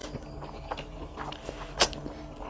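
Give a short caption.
Close-miked mouth sounds of eating chicken noodles with meatballs: wet chewing and slurping of noodles, with small clicks and a few louder slurps. A faint steady hum runs underneath.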